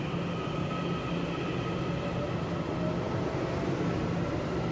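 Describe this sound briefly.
TEMU2000 Puyuma Express tilting electric multiple unit pulling away along an underground platform: a steady rumble of wheels and running gear, with electric traction motor whine rising slightly in pitch as it picks up speed. The sound grows gradually louder.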